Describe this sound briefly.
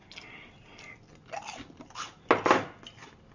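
Close-up chewing of a crispy fried bite.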